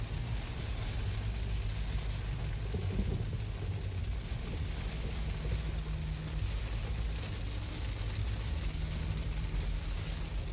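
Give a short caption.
Heavy rain beating on a car's roof and windscreen, heard from inside the cabin over the steady drone of the car's engine and tyres on the wet road.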